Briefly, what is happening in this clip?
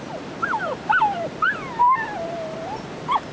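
Malinois puppies whining and yipping.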